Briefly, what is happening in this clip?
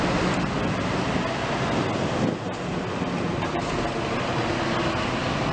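Diesel coach engine running as the bus pulls away, with a steady low hum under a broad rumble and wind noise on the microphone.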